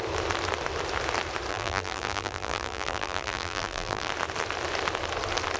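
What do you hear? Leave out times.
Boeing 737-800's CFM56 jet engines running at low taxi power as the airliner turns on the runway, a steady rumble and hiss. Rain patters throughout as many small ticks.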